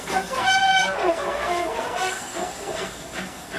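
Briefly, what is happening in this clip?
Kerr-Stuart 'Brazil' class 0-4-2 saddle-tank steam locomotive running light, its steam hissing and wheels clattering over the rail joints, fading as it draws away.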